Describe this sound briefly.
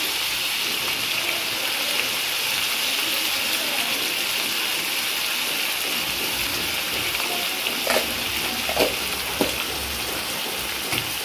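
Mutton chops frying in oil on an iron tawa: a steady sizzle.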